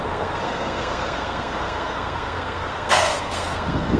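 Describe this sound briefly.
Distant fire trucks' diesel engines running with a steady low rumble.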